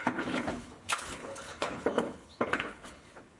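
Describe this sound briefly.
Wooden lectern being broken apart by hand: a long run of knocks, cracks and clatters of wood.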